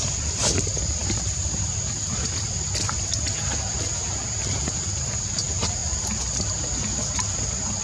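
Steady high-pitched insect drone, with scattered faint clicks and taps over a low rumble.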